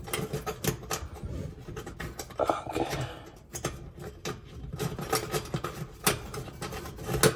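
Irregular light metal clicks, taps and rattles of a GE broiler's perforated sheet-metal heat guard being handled and fitted back into place over the igniter.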